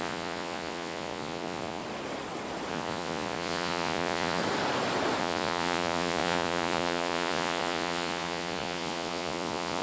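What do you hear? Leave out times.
Surf breaking on a sandy beach in strong wind, swelling and easing.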